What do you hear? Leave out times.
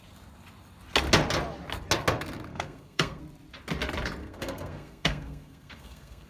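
Skateboard runs at a flat-bar boardslide: wheels rolling on the ramp, punctuated by sharp clacks of the board hitting the ramp and rail. A board clatters away on its own in a bail. There are about three such runs, with quieter gaps between them.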